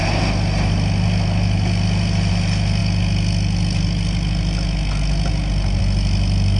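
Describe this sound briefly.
Diesel engine of a JCB 8050 mini excavator running steadily under hydraulic load.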